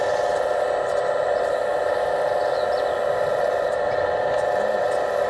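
Hydraulic pump of a radio-controlled Case CX85RR model excavator running with a steady whine while the boom and bucket dig.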